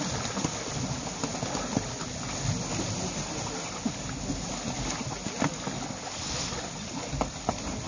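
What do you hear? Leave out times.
Water gushing from a wide discharge hose into a pond as golden trout are released from a transport tank.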